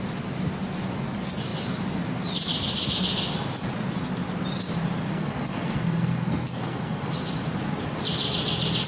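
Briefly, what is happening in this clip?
Small birds chirping.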